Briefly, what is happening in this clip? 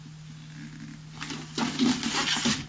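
Handling noises of a plastic lid and a hot glue gun.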